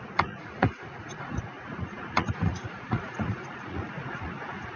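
A woman and a dog moving across a hard floor: a few sharp clicks and soft thumps of steps over steady room noise, heard over a video-call connection.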